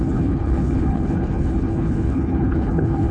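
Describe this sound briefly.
Airbus A319 jet engines spooling up to takeoff thrust, heard from inside the cabin.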